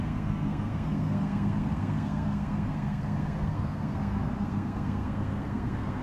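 A steady low engine drone at constant speed, holding a few low tones over a background hum.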